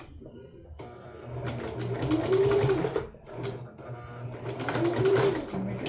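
Domestic sewing machine stitching a seam in two short runs, the motor speeding up and then slowing in each.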